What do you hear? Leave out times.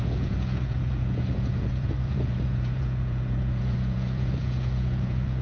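ODB LCT600 trailer-mounted leaf vacuum running steadily under load, its engine and fan making a loud, even drone with a constant rushing hiss. Scattered ticks come from very dry leaves being sucked up the hose and blown through the impeller into the truck.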